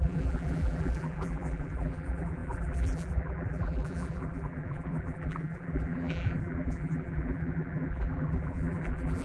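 Wind buffeting the microphone as a steady low rumble, with faint rustles and ticks of fingers working in loose soil.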